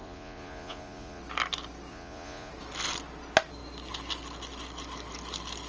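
Small kitchen clinks of a measuring cup and spoon, with one sharp clink about three and a half seconds in. A couple of seconds of light pattering follow as sesame seeds are sprinkled into a mixing bowl of dressing.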